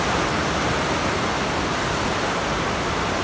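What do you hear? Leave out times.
Arkansas River in major flood: a steady rush of fast brown water churning in boils and standing waves.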